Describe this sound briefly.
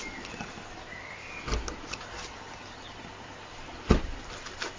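Hand-pushed wood chisel cutting into a log, with scraping cuts and scattered sharp clicks as wood chips break away.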